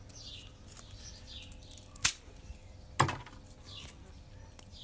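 Two sharp wooden knocks about a second apart as split sticks are handled and set down on a wooden deck, over faint bird chirps: short falling calls repeated several times.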